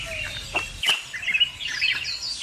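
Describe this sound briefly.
Small birds chirping in short repeated phrases, over scattered knocks, clicks and scrapes from a bonsai being lifted out of its plastic pot and soil being raked loose from the roots with a chopstick.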